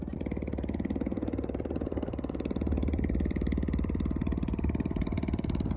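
Boat engine running steadily with a fast, even firing beat, growing a little louder about three seconds in.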